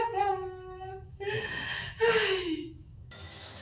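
A woman laughing: a long held high note, a sharp breath, then a second note sliding downward as the laugh dies away about three seconds in.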